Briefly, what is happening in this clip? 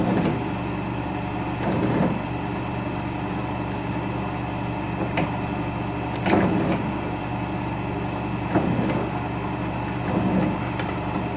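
A drill press running with a steady hum, its cutter scraping irregularly into the sword blank's hilt.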